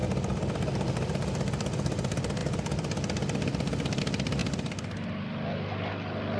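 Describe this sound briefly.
General Motors FM-2 Wildcat's nine-cylinder Wright Cyclone radial engine and propeller running loud at high power through the takeoff.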